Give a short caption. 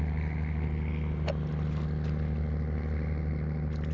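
Steady, unchanging low engine drone, a motorboat running on the water.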